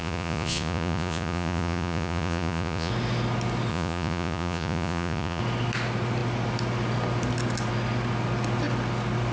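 Small sharp clicks and taps of clear acrylic case pieces being handled and pressed onto a controller, the clearest about five and a half seconds in, over a steady low hum.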